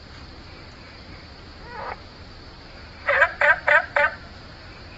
Green House Hostel, Puli Township - Frog chirping
Ecological pool, Frog chirping, Early morning, Crowing sounds
Nantou County, Taiwan, 3 September 2015